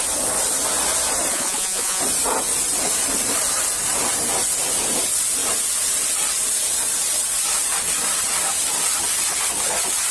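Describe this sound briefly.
High-pressure washer jet spraying a truck's tyre and the underside of its trailer chassis: a steady loud hiss, with water spattering off rubber and steel that shifts as the jet moves across the surfaces.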